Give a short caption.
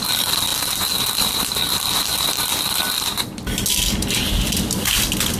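Sesame seeds being crushed with a wooden pestle in a small bowl.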